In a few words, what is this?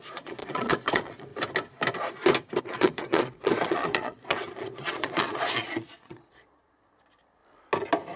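plastic trim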